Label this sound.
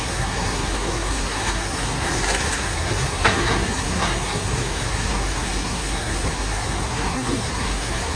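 ambient noise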